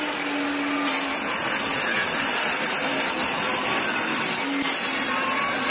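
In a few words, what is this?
table saw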